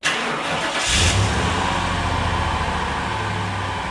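An engine starting up, with a short hissy rise about a second in, then running steadily with a low, even hum.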